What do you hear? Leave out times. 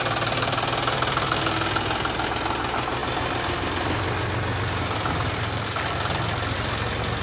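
John Deere 5045 D tractor's three-cylinder diesel engine running steadily at low speed while the tractor is driven.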